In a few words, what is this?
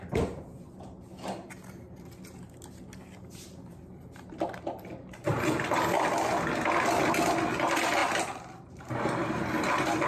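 household noise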